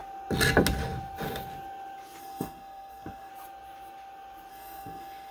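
Handling noise as a brass Z-probe touch plate and its wire are set down on the wooden spoilboard: a burst of knocks and rustling about half a second in, then a few light clicks, over a faint steady high hum.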